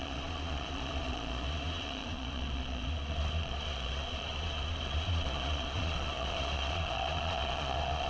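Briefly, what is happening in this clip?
Motorcycle cruising at a steady speed: engine running evenly under heavy wind rush on the camera microphone.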